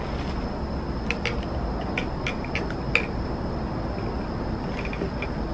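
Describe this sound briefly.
Clear plastic bags crinkling and rustling as vacuum-cleaner extension tubes are pulled out of them and out of a cardboard box.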